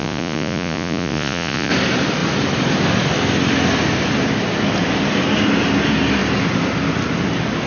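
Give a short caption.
Street traffic noise: a steady rush of passing vehicles.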